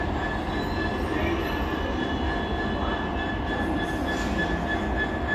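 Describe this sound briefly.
Class 66 diesel locomotive's two-stroke V12 engine running with a steady low rumble at the head of a container freight train, over a steady high-pitched whine.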